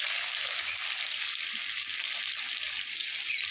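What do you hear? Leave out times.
Garlic cloves frying in hot oil and ghee in a kadai, with bay leaf, dried red chilli and whole spices: a steady sizzle as the tempering fries.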